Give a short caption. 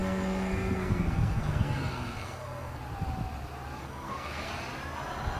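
Electric motor and propeller of a 65-inch U Can Do 3D RC airplane on a 6S battery, whining steadily as it flies overhead.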